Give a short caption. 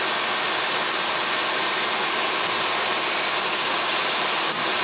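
Colchester Triumph 2000 lathe spindle running steadily at 840 rpm, loud and even.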